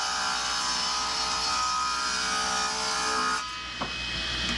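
Grizzly G0715P 10-inch hybrid table saw ripping a wooden board along the fence, the blade cutting steadily. About three and a half seconds in, the cutting noise drops off as the board clears the blade, leaving the blade spinning on with a lighter, steady whine.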